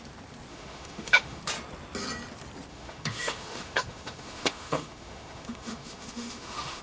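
Metal cooking utensils scraping and clinking against metal cookware, a spoon in a pot and a spatula turning flatbread on a griddle, in scattered knocks and short scrapes that begin about a second in.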